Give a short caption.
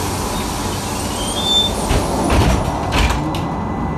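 LAZ-E301 trolleybus doors closing.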